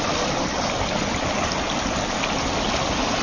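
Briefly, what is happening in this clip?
Fountain jets spraying in a ring and splashing into a pool.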